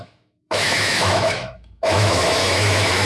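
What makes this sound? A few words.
mixer grinder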